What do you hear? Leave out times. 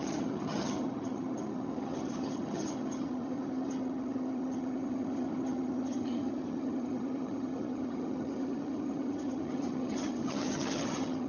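Inside a moving bus: the engine's steady drone with clicks and rattles from the body and windows.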